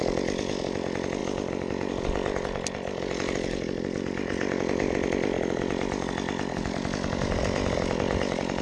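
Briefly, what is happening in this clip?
Stihl MS193T top-handle two-stroke chainsaw running.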